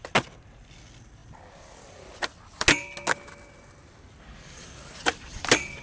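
Skateboard tricks: a series of sharp board pops and wheel landings on concrete over the rumble of rolling wheels, with the trucks striking a steel rail twice, about three seconds apart, each strike leaving the rail ringing.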